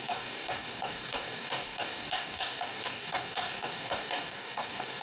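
Kitchen knife chopping garlic cloves on a wooden cutting board: quick, even taps of the blade on the board, about three to four a second.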